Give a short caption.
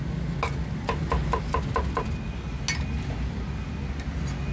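Meat cleaver chopping pork and cucumber on a thick wooden chopping block.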